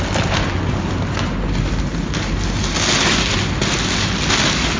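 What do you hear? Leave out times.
Thin polyethylene disposable apron crinkling as it is handled.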